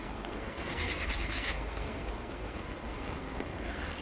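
A toothbrush scrubbing dirt off a small silver coin, a Silbergroschen: a faint burst of rapid brush strokes about a second in, lasting about a second.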